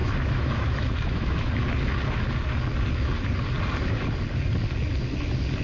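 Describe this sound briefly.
Steady wind rumble on the microphone of a camera riding on a moving mountain bike, with the bike's tyres rolling over a dirt and gravel trail underneath.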